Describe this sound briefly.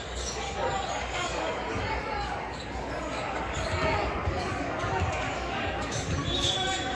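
Basketball game in a large gym: a ball bouncing on the hardwood court with scattered sharp knocks, under indistinct chatter from players and spectators, all echoing in the hall.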